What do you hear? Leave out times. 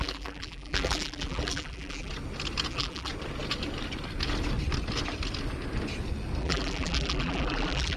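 Downhill mountain bike ridden fast over a rough dirt singletrack, heard from a bike-mounted camera: continuous rattling and clattering of the bike with tyre rumble and frequent sharp knocks over bumps.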